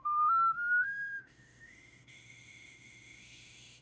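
3D-printed plastic 12-hole soprano ocarina played up a scale, note by note in clear steps. The lower notes sound clear and full; the top notes, from about one and a half seconds in, come out much quieter and airy with a lot of breath hiss, the sign of a print that cannot sound its high register well. The playing stops shortly before the end.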